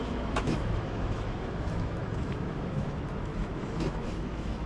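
Steady outdoor street background noise with a low rumble and a couple of light clicks.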